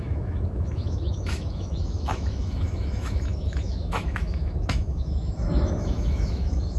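Outdoor ambience: a steady low rumble of wind on the microphone, with faint bird chirps and a few sharp clicks scattered through.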